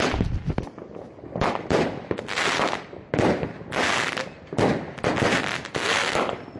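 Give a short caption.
Fireworks going off.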